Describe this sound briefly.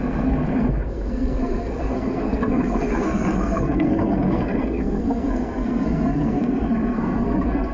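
Muffled underwater ambience.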